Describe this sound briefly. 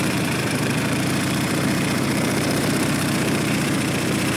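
Harley-Davidson touring motorcycle's V-twin engine running steadily near idle while the bike creeps along at walking pace, the clutch slipped to keep it slow.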